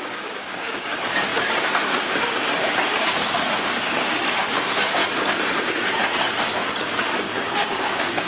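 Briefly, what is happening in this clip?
Loaded coal train rolling past at close range, the steel wheels of the hopper cars clattering steadily on the rails.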